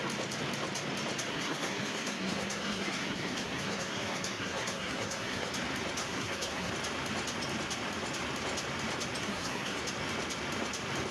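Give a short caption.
Locally made Ruston Hornsby-type horizontal diesel engine running steadily, driving the flat belts and line-shaft pulleys of a flour mill. The engine and the running belts make a loud, even clatter.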